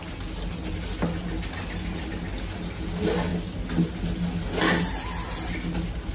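Rats scrabbling and moving about on the wire-mesh top and glass walls of a trap box, with scattered light scratches and clicks over a steady low hum. About four and a half seconds in comes a loud scuffling burst lasting just under a second, and near the end a brief high squeak.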